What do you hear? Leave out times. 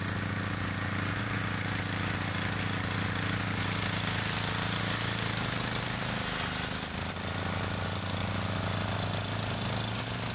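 Rammy tow-behind ATV brush cutter mowing tall grass, its engine and the ATV's running steadily at an even pitch. The sound grows fainter late on.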